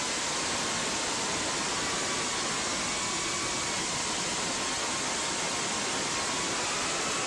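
CineQueen FPV cinewhoop quadcopter's motors and propellers, heard through its onboard camera: a loud, steady rushing hiss with a faint whine that wavers in pitch and rises near the end.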